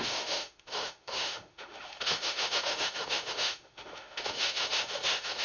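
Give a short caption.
A scrubbing brush worked in quick back-and-forth strokes over the grille of an Arno electric fan's guard, in several bursts of scrubbing with short pauses between.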